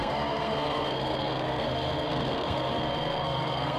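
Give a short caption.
Quadcopter's electric motors and propellers running steadily as it hovers, loud and close on its onboard camera, with a high whine that wavers slightly in pitch.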